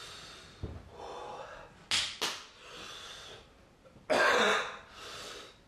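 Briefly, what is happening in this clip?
A man coughing several times and breathing hard between the coughs.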